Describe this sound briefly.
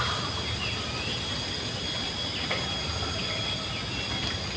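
Outdoor riverside ambience: steady high insect drones.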